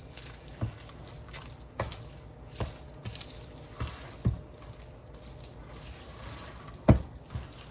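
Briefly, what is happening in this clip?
A spoon stirring thick, sticky brioche dough in a stainless steel bowl.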